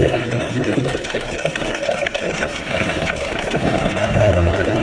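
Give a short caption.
Underwater noise picked up by a diving camera.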